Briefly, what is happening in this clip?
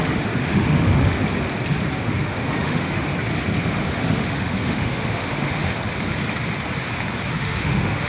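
Fast-flowing flash-flood water rushing through a residential street: a steady wash of noise, with wind buffeting the microphone.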